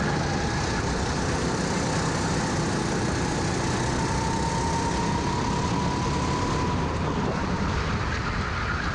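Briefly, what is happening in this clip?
Racing kart engine running hard at lap speed, its pitch slowly rising and falling as the kart speeds up on the straights and slows for corners.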